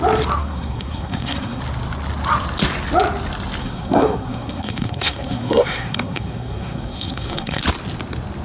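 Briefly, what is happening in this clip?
Brussels sprouts being twisted and snapped off the plant stalk by hand.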